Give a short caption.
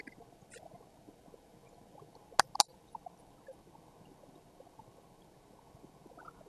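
Paper and card being handled on a desk: a few short crinkles and sharp taps as sheets are picked up, laid down and pressed, over a low steady hum.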